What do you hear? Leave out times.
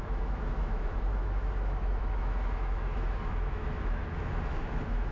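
Car driving at about 50–60 km/h, heard from inside the cabin: a steady low rumble of engine and tyre noise.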